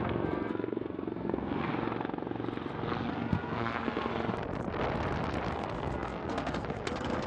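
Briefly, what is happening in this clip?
AH-1Z Viper attack helicopter flying, its rotor beating in a fast, even pulse, amid outdoor gunfire.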